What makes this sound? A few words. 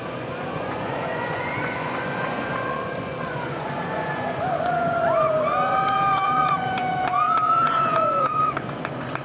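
siren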